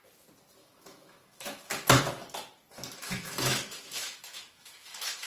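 Rustles and light knocks of handling as a small item is taken out of a cardboard advent calendar, starting about one and a half seconds in, with a few short low sounds among them.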